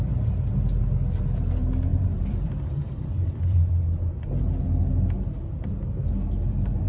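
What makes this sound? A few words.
bus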